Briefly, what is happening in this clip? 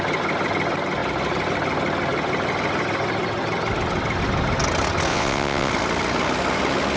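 Engine running steadily, like a tractor idling.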